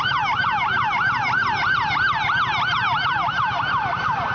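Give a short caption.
Police siren on a sheriff's vehicle, starting suddenly in a fast yelping warble.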